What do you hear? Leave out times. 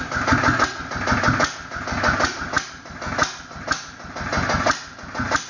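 1922–23 H.V. McKay Sunshine 5 hp two-stroke stationary engine running steadily, a fast, even train of exhaust beats.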